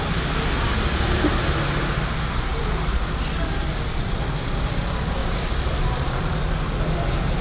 Walking through the market, motorcycle